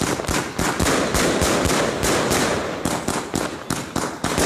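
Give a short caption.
A Katan Event Box 228-shot firework cake firing: rapid volleys of launch shots and bursts in quick succession.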